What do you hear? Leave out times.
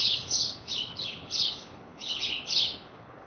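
Small birds chirping.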